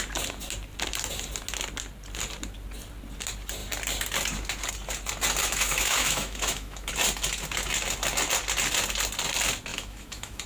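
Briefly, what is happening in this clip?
A few faint mouth clicks.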